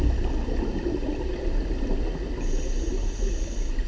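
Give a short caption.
Scuba breathing heard underwater.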